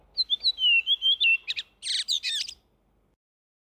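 Redwing singing: a few clear whistled notes that glide downward in pitch, then a short scratchy twitter, cut off about three seconds in. The background noise is largely stripped out by noise reduction.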